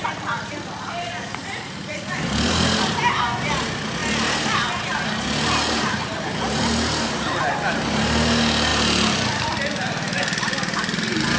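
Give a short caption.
Indistinct voices of people talking.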